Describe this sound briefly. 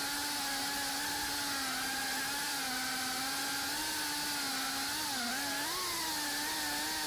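GEPRC Cinelog35 FPV drone's motors and propellers whining loudly, as picked up by its onboard camera, the pitch rising and falling a little with the throttle.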